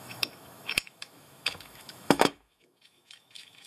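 Sharp metallic clicks from a socket ratchet turning the blade bolt of a Dremel Saw-Max to loosen it, with a louder double knock a little past two seconds in.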